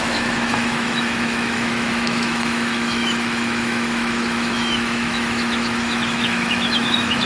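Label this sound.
ambience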